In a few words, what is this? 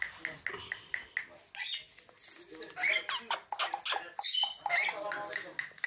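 lorikeet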